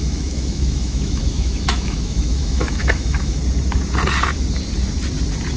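A fork clicks a few times and briefly scrapes against a plate of chicken and rice, over a steady low rumble.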